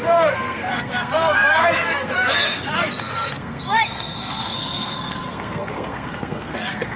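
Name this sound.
crowd shouting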